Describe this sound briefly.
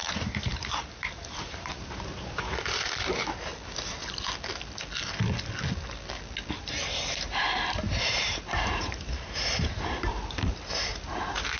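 Two people biting and chewing crunchy puffed corn sticks (gol finger) close to the microphone: a handful of louder crunches spread between quieter chewing, with small clicks of spoons against steel bowls.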